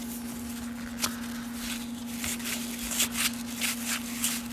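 Cardboard baseball trading cards being slid and flipped through by hand: a run of soft, irregular flicks and rustles of card against card.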